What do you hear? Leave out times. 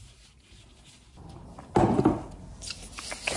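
A few soft thumps of boiled potatoes being set down on a wooden chopping board.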